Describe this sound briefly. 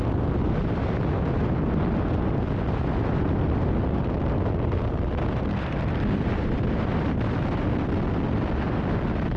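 Loud, steady rush of freefall wind buffeting a skydiver's helmet-camera microphone. It begins with the wind at the jump plane's open door.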